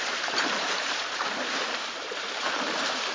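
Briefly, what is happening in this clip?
A small, fast-flowing stream rushing over stones between grassy banks.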